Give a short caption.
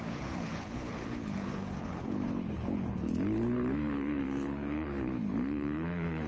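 Motocross dirt bike engines racing around the track, revving up and backing off again and again so the pitch keeps climbing and dropping.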